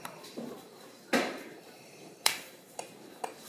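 A few sharp snaps and slaps of a person's hands, about six scattered through otherwise near silence, the loudest about a second in.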